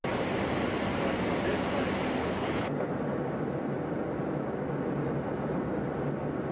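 Steady cabin noise of a Boeing 737-type jet in cruise: turbofan engine and airflow noise heard from inside the cabin, coming in abruptly. About two and a half seconds in it turns duller as the high hiss drops away.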